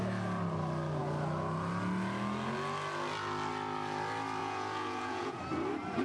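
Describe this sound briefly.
Formula Offroad buggy's engine at full throttle on a steep dirt hill climb.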